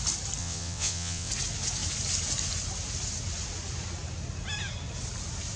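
Outdoor forest ambience: a steady hiss with a low rumble and a few light rustling clicks, and one short, high chirping call about four and a half seconds in.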